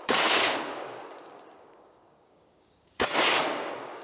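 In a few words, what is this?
pistol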